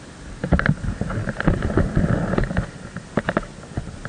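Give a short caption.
Irregular knocks, rubs and rattles from a hand-held action camera being handled and moved about, in uneven clusters of short bumps.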